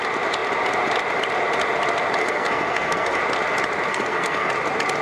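Congregation applauding, a dense, steady patter of many hands clapping.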